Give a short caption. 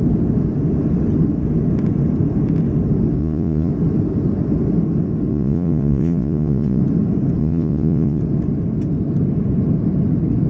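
Steady low rumble heard inside the cabin of a Boeing 737-500 under way, from its CFM56-3 engines and the aircraft's movement. It holds even throughout.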